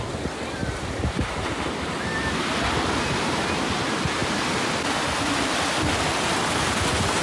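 Ocean surf breaking and washing up the beach: a steady rushing hiss that swells louder from about two and a half seconds in.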